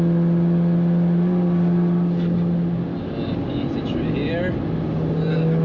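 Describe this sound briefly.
Audi S3 2.0 TFSI turbocharged four-cylinder in a modified VW Caddy, heard from inside the cabin under hard acceleration.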